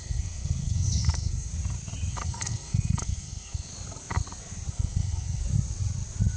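Open-air ambience: a steady, uneven low rumble under a continuous high hiss, with a few short chirps and clicks and one brief falling whistle about half a second in.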